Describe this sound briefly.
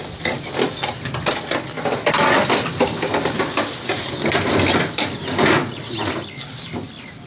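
Dry brush, vines and branches crackling and snapping as they are pulled and dragged out of the undergrowth.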